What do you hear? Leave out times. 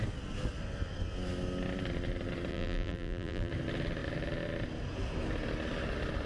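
Yamaha RX-King two-stroke single-cylinder motorcycle engine under throttle while riding. Its pitch rises in several pulls with short breaks between them as it shifts up through the gears.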